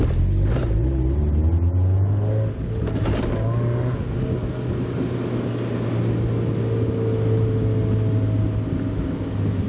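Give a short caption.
Mazda Roadster's four-cylinder engine heard from inside the open-top car with the road and wind noise of driving.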